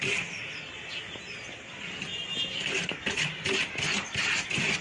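Hand rubbing and spreading Fevicol glue over the cooling pipes and inner wall of a deep-freezer cabinet: a series of short scraping strokes. They go quiet for a moment about a second in, then come more densely again after about three seconds.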